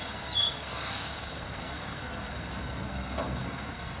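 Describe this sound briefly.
Low steady engine hum.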